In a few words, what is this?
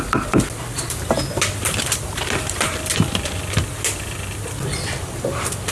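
knife chopping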